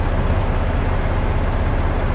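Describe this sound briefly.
Mack Pinnacle semi truck's diesel engine running with a steady low hum.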